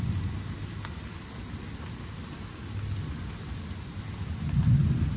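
Distant thunder rumbling low and long, easing off in the middle and swelling again about five seconds in, over a steady high drone of insects.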